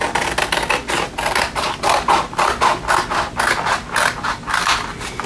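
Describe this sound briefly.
Scissors cutting a Chalk Couture transfer sheet.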